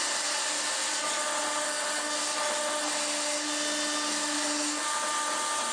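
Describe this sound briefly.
Hydraulic power unit (electric motor and pump) of a homemade 40-ton forging press running with a steady whine. Its tones fade in and out as the ram is eased down.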